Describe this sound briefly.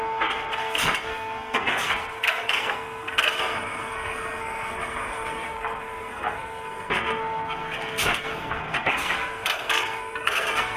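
Olimpia Chiodatrici T30 pallet nailing machine running.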